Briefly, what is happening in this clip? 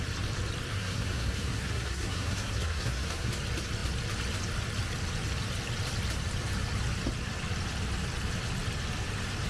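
Chicken deep-frying in a stainless commercial fryer: the oil sizzles and bubbles steadily, over a constant low rumble.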